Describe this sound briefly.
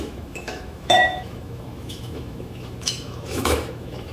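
Tableware clinking during a meal: a wooden spoon and chopsticks tapping against a glass bowl and plates, a few of the strikes ringing briefly, with softer chewing sounds in between.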